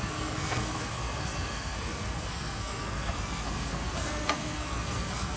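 Steady low rumble, with a few light clicks and knocks of a plastic wheel-arch liner being pushed into place in a car's front wheel arch; the sharpest click comes near the end.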